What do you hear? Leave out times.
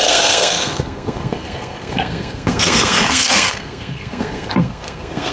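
Black oil sunflower seed poured from a metal scoop into a bird feeder's compartment.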